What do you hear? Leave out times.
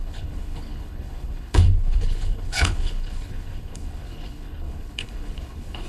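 Trading cards and rigid plastic card holders being handled on a tabletop: scattered light clicks and taps.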